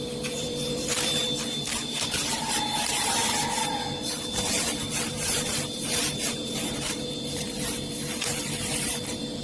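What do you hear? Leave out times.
A kitchen knife cutting the core and seeds out of a halved crisp apple held in the hand.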